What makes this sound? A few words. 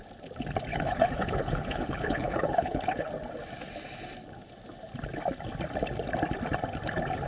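scuba bubbles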